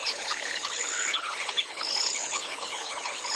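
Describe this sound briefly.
Field recording of a rainy-season wetland chorus: many frogs and insects calling together.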